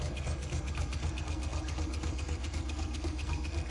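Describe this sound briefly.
Engine idling steadily with an even, fast beat.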